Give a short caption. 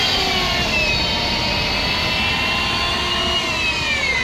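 Heavy electric drill boring through a steel truck chassis rail. The motor's whine sags in pitch as the bit loads up in the steel and climbs again as it eases off, several times over. Before it there is a steady low hum with a few sharp clicks.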